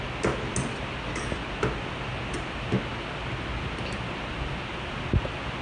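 Scattered light clicks and taps at irregular intervals over a steady faint hiss, a cluster near the start and another near the end.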